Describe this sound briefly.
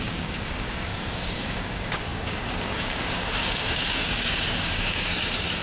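Steady rain falling on a city street.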